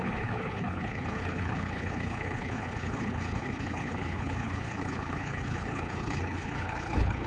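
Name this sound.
diesel engine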